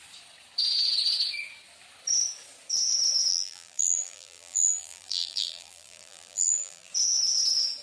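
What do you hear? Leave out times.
A caged kolibri ninja (Van Hasselt's sunbird) singing loudly: a long, varied run of short, high, sharp notes in quick succession.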